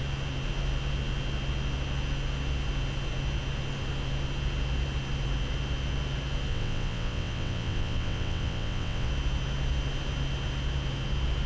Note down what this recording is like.
The long and haunting sound of a boiler room. The heaters produce warmth for a major part the university, so in fact, more than an half of the city.